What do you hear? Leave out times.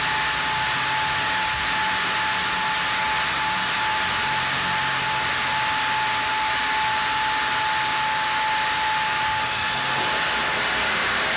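Sawmill band saw cutting a Japanese kalopanax (sen) log: a loud, steady hiss with a constant whine.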